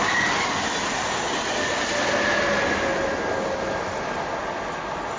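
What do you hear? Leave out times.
A freight train hauled by an ÖBB Taurus electric locomotive, carrying lorries on low-floor wagons, running past with a steady rumble of wheels on rail and occasional faint wheel squeal.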